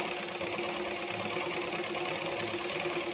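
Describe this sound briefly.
Black domestic sewing machine stitching through cloth.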